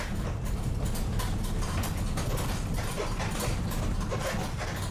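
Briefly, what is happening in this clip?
Cabin of a Dietrich City 21 minibus on a Fiat Ducato base driven fast over rough, broken streets: a loud, steady low rumble of engine and road, with constant creaking and rattling of the plastic interior panels and seats. The creaks come from a worn, unreliable minibus shaken by the bad road surface.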